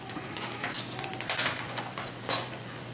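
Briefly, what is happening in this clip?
Plastic back cover of an Asus Eee Slate tablet being pried and pressed onto its frame.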